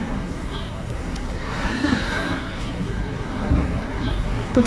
Αβέρωφ, Μέτσοβο, Ελλάδα - Morning in the church
Record by : Alexandros Hadjitimotheou
Αποκεντρωμένη Διοίκηση Ηπείρου - Δυτικής Μακεδονίας, Ελλάς, 3 August, 12:58